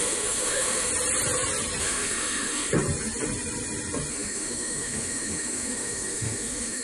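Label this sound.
shower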